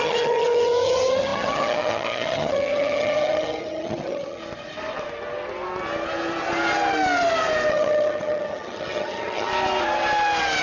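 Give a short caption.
Jaguar Cosworth V10 Formula 1 engine running at high revs as the car laps the circuit, heard from trackside. The high engine note repeatedly climbs and drops in pitch, growing louder and fading several times as the car comes and goes.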